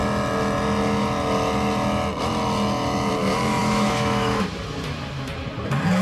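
Offshore performance powerboat engines running at high speed, a steady drone. About four and a half seconds in, the engine note drops and softens, then climbs back up near the end.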